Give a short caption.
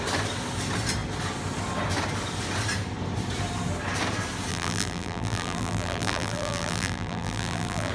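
Coffee bag packing machine running through its cycle.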